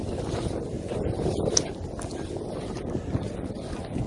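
Wind buffeting the phone's microphone: an uneven low rumble, with one brief faint click near the middle.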